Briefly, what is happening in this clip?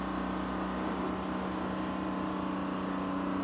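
Diesel engines of a Jordan ballast spreader, powered by a Detroit Diesel, and the SD30C-ECO locomotive pushing it, running steadily as the train works slowly past.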